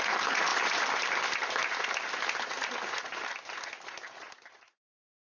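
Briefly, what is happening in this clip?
Crowd applauding.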